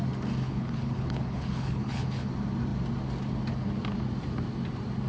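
Airbus A350-900's Rolls-Royce Trent XWB engines running at taxi idle, heard inside the cabin as a steady low hum, with a few faint clicks.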